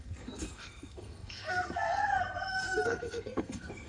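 A rooster crowing once, starting about one and a half seconds in: one long call held at a steady pitch that drops at the end.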